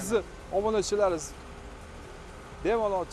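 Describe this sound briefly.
Speech in short phrases, with a steady background hum in the gaps between them.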